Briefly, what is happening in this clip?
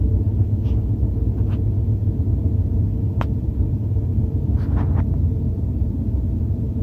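BNSF double-stack intermodal freight train rolling past in a steady low rumble.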